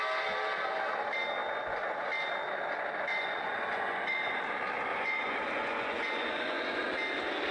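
HO scale model train running on its track: a steady motor whir and wheel noise, with a faint regular tick about once a second.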